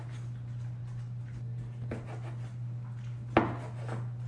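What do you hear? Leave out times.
A knife slicing cucumber on a wooden cutting board in quick clusters of strokes.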